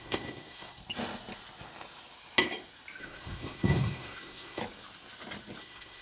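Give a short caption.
Field mushrooms sizzling in hot fat on aluminium foil over a stovetop, with scattered clicks and crinkles of a fork scraping and turning them on the foil.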